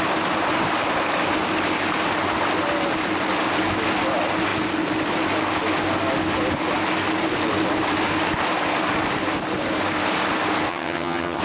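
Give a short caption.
Speedboat under way: water rushing and hissing along the hull and bow wave, with wind buffeting the microphone and a steady engine hum underneath.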